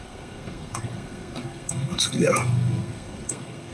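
A few scattered, sharp computer-mouse clicks as pages of a PDF are flipped back, with a short low vocal hum a little past halfway.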